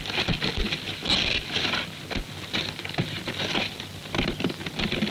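Irregular knocks and scuffs of running feet on packed sand and of Malyutka anti-tank missile suitcases being set down and opened, the loudest knock about a second in.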